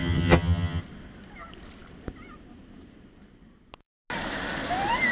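Rushing, splashing water as an inner tube shoots out of a water slide into the splash pool, fading away over a few seconds, with a sharp knock about half a second in. After a brief break, a steady wash of water noise returns.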